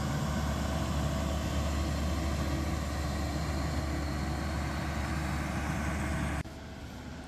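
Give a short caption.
Claas Crop Tiger 40 tracked combine harvester driving along a paved road, its diesel engine running steadily and growing louder as the machine comes close.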